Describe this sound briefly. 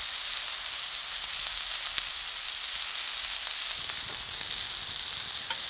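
Chicken breasts sizzling in a cast-iron pan, a steady frying hiss.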